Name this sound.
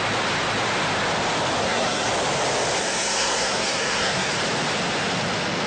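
aircraft engines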